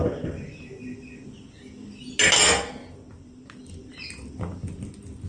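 Metal teaspoon clinking as it is handled: a short clink just after the start, a louder clatter about two and a half seconds in, then a few faint small taps.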